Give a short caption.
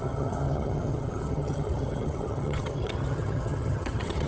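A large engine idling with a steady low rumble.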